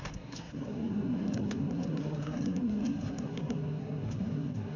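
Steady low electrical hum of a supermarket refrigerated display case, coming in about a second in, with a few light clicks and rattles over it.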